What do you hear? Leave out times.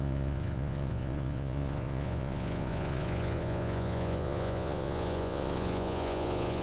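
Small motorboat's engine running steadily under way, a constant low drone.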